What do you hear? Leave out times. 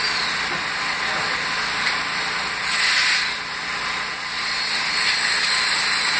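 R160 subway train running on into the distance.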